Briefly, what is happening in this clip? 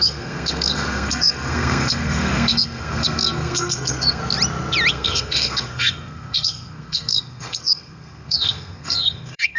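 Long-tailed shrike (cendet) calling: a run of quick sharp chirps.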